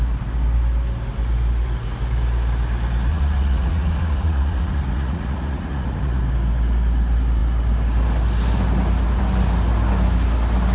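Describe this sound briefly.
East Midlands Trains Class 222 Meridian diesel multiple unit drawing slowly along the platform and coming to a stand.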